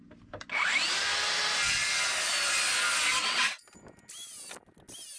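Circular saw cutting into a 2x4: the blade spins up with a rising whine about half a second in, cuts for about three seconds, then makes two or three short bursts as more passes are made to notch out the board.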